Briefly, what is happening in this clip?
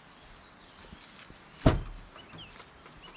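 Small birds chirping.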